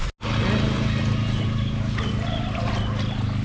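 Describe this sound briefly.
Indistinct voices over a steady low hum.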